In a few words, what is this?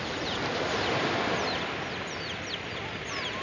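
rooster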